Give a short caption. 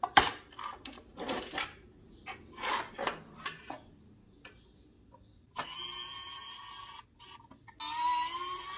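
Small cordless electric screwdriver whirring in three short runs as it drives screws into a toy truck's cab, between clicks and knocks of small parts being handled.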